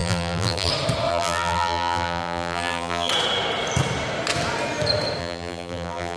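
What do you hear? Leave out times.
Indoor volleyball being played on a hardwood court: the ball is struck and hits the floor with sharp smacks, and sneakers give short squeaks on the wood, with players' voices in the background.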